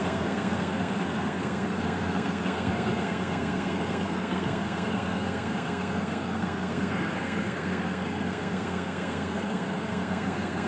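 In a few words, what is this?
combine harvester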